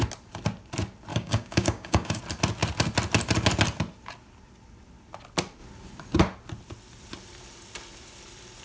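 Hand plunger food chopper clacking rapidly as it is pressed down again and again on an onion, followed by a few separate knocks. From about six and a half seconds in, a faint steady sizzle of ground beef cooking in a pot.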